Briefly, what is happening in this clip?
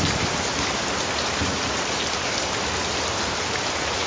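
Steady rain falling, an even dense hiss of drops on hard surfaces.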